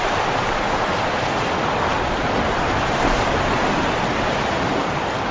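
Steady wash of sea waves with wind, an even noise without any distinct engine note or sudden sounds.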